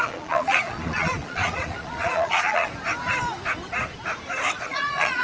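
A dog barking repeatedly in short, excited barks, with a longer, higher yelp about four and a half seconds in.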